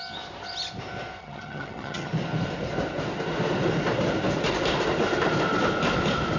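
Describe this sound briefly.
A Keio Line electric train passes over a level crossing.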